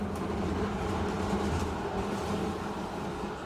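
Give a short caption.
Tram running on its rails, heard from on board.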